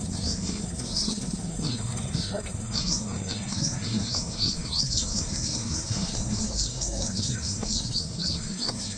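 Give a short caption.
Birds chirping.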